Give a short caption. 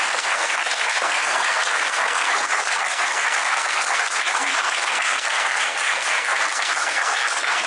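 A small audience applauding.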